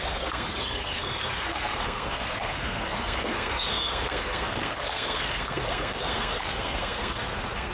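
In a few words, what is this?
birds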